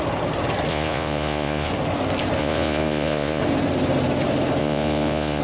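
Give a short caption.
Heavy diesel truck engine idling steadily.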